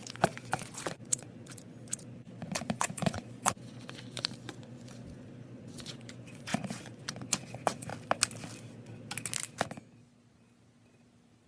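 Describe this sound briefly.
Slime-filled stress balls being cut with scissors and squeezed, giving bursts of crackling and crunching, including the crunch of foam-bead slime.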